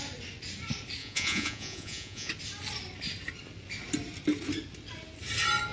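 Cow being milked by hand into a steel bucket: irregular squirts of milk hitting the metal pail, a couple a second, getting louder near the end.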